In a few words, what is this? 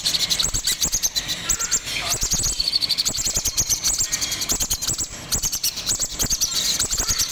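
parrot chick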